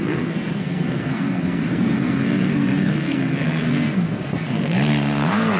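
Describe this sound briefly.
Motocross bike engine revving and easing off as it rides the track, its pitch rising and falling again and again.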